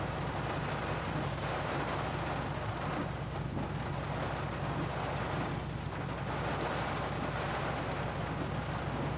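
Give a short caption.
Thunderstorm rain and wind beating on a pickup truck, heard from inside the cab as a steady, even wash of noise over a low hum.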